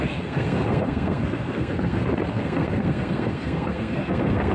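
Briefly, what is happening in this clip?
Motorcycle engine running steadily while riding along a road, with wind buffeting the microphone.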